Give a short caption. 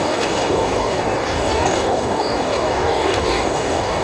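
Small songbirds singing high, rapid trilling phrases a few times over a steady background hum.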